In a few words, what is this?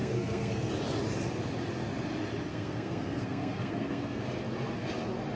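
race car engines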